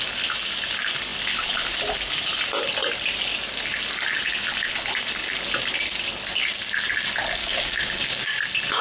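Food sizzling in hot oil in a wok, a steady hiss with scattered light clicks and scrapes of a metal spatula or ladle against the pan. A sharp metal knock comes just before the end.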